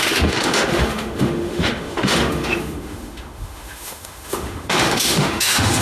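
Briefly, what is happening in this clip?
Steel cattle squeeze chute clanging and rattling as a heifer is moved in and caught in the headgate: a run of metal bangs, knocks and thuds from the gates and levers.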